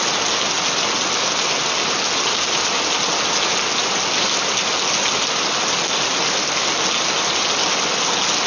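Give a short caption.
Steady rain falling: an even hiss made of many fine drops, with no change in level throughout.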